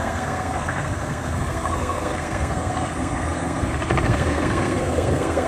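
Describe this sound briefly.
Bell 206B-3 JetRanger III helicopter hovering low and setting down on its skids, its turbine engine and two-blade main rotor running steadily.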